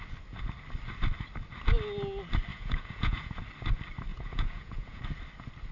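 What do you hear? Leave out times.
Hoofbeats of a Thoroughbred racehorse moving on a dirt racetrack, heard from a camera strapped to the rider's chest: regular thuds of her strides with rustling and jostling of the rig.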